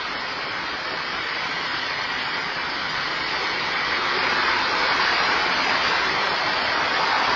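Steady hiss of road traffic, swelling slightly about halfway through as cars pass on the road.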